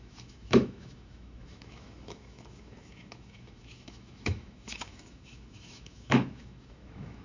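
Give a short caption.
A stack of baseball trading cards being handled and flipped through by hand: scattered soft clicks and taps of cards sliding and snapping against each other, with a few louder knocks.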